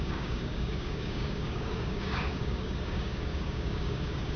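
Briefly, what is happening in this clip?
Steady low rumble of a running vehicle engine.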